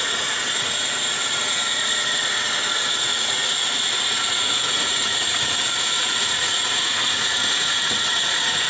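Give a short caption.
MTH Premier O-gauge model of a Pennsylvania Railroad BB1 electric locomotive running, its sound system playing a steady hissing rush of the cooling fans that made the real locomotives noisy.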